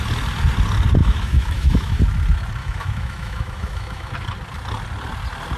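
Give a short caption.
Kubota M6040SU tractor's diesel engine running steadily under load as it pulls a disc plow through dry rice-field soil. Irregular low thumps of wind buffet the microphone.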